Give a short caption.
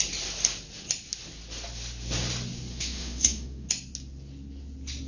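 Barber's scissors snipping hair that is held up in a comb.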